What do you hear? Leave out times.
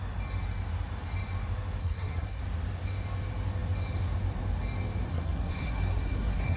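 Two EMD two-stroke diesel locomotives approaching and passing.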